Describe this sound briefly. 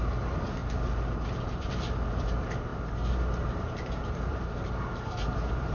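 Newborn kittens squirming in a cardboard box against their nursing mother: scattered light scratches and rustles, over a steady low hum.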